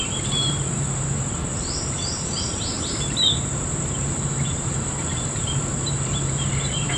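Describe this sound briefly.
Birds chirping in a tree: scattered short high calls with a few quick runs of notes, over a steady high-pitched insect drone and a low hum that comes and goes.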